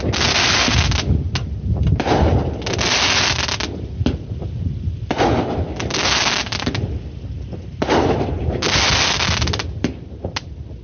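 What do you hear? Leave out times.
A fireworks display going off.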